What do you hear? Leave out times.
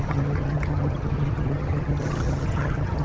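Boat engine running steadily as the boat moves, a low even hum with wind noise on the microphone.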